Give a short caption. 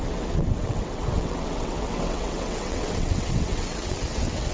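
Hurricane wind and driving rain in a steady loud rush, the wind buffeting the phone's microphone with a low rumble.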